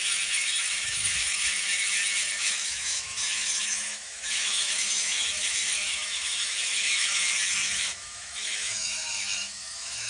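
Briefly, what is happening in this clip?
Handheld rotary tool running on a steel axe head.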